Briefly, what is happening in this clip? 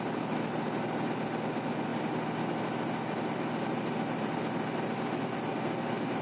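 Tata 2518 TC truck's diesel engine running steadily while the air compressor charges the brake air system.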